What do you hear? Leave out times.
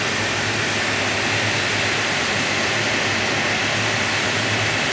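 Gas-fired steam boiler burner running at full fire: a steady, pretty loud noise with a low hum underneath.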